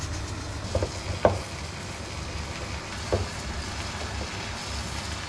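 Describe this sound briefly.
Food frying in a pan on the stove, a steady faint sizzle under kitchen handling noises.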